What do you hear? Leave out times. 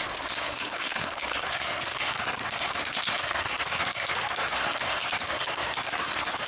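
Rain pattering.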